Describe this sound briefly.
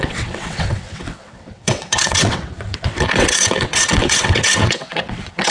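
Ratchet wrench clicking in several short bursts, tightening a 10 mm ground bolt.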